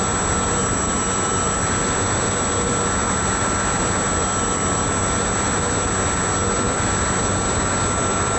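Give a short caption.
Engine and propeller of a 75%-scale radio-controlled Piper Cub, heard through its onboard camera over rushing air. The engine runs steadily with a whining tone that sags and rises again in pitch.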